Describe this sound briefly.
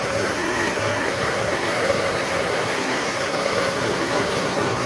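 Blendtec blender motor running loud and steady at high speed, churning a thick mix.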